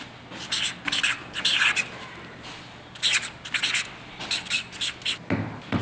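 Blue marker pen writing on grid notebook paper in a series of short, scratchy strokes, then a sharp click near the end.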